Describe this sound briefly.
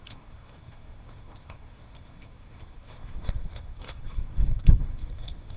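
Scattered small metallic clicks and taps of a bolt and bracket being fitted by hand at a carburetor's throttle linkage, irregular rather than a steady rhythm.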